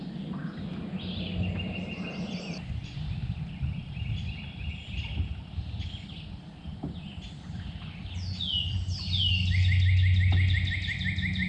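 Birds singing and calling over a low steady rumble, with a fast trill of rapidly repeated notes starting about two-thirds of the way through.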